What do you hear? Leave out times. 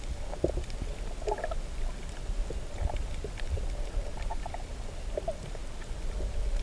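Muffled underwater ambience picked up by a submerged camera.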